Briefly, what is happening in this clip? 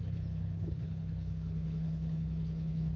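2019 Audi S3's turbocharged 2.0-litre inline-four running at a steady idle through an AWE aftermarket exhaust, a low drone.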